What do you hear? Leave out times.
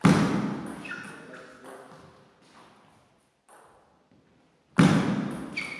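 Table tennis play: light taps of the celluloid ball.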